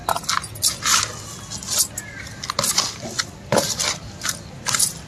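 Wooden spatula stirring and scraping a dry mix of soil, compost and cocopeat in a plastic basin: irregular scratchy strokes, with one sharp knock a little over three seconds in.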